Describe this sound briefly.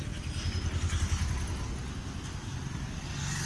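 Road traffic: a motor vehicle passing close by.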